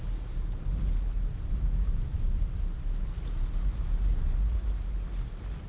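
Wind buffeting the microphone over the engine rumble and rushing wake of a Formula express cruiser running through choppy inlet water.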